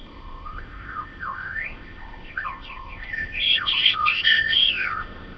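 A songbird singing: a run of clear whistled phrases that slide up and down, growing louder and turning into a rapid high twitter about three and a half seconds in.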